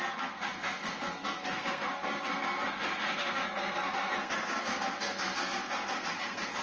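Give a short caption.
Darjeeling Himalayan Railway steam locomotive working, its exhaust chuffing in a fast, even beat.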